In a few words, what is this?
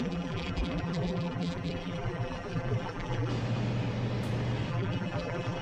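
diesel engine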